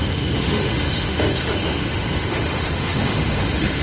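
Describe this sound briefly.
Steady low rumble of street traffic.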